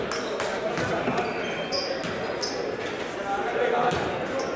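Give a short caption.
Basketball bounced a few times on a gym floor by a player at the free-throw line, the knocks echoing in the hall over crowd chatter.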